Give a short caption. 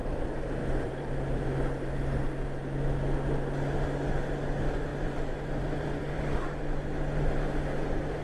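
Honda GL1800 Gold Wing's flat-six engine running at a steady cruise under a dense rush of riding noise.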